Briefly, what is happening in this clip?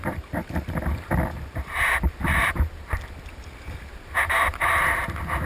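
Small waves slapping and splashing against a kayak hull, with wind buffeting the microphone.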